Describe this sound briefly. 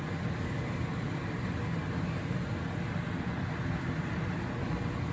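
Steady, even rushing noise with a low rumble, the constant background of a kitchen with a pot on a lit gas range.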